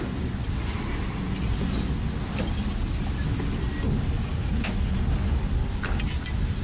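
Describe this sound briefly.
Fly-tying tools handled at a vise while a hackle feather is wrapped along the hook: scattered faint clicks and taps.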